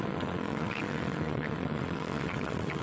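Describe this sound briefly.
Motorcycle engine running steadily on the move, with scattered short clicks and rattles over it.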